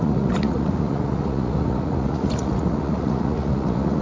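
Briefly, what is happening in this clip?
A hooked sevenband grouper struggling at the water's surface, making a few short wet splashes and slaps, over a steady low background rumble.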